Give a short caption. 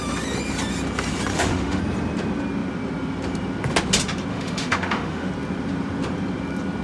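Rear-loader garbage truck.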